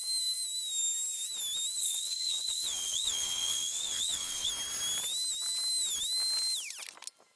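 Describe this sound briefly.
Plunge router running and cutting plywood on a circle-cutting jig.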